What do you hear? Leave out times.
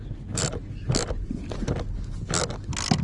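Ratchet wrench clicking in runs as a seat-rail mounting bolt is tightened.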